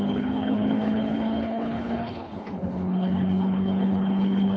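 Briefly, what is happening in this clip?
Subaru VAB WRX STI's turbocharged boxer four, enlarged to 2.2 litres with a swapped turbine, heard from inside the cabin under hard acceleration. The engine note climbs in pitch through each gear and breaks off at every upshift.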